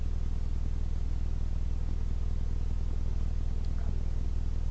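A steady low hum, even in level throughout, with a faint click about four seconds in.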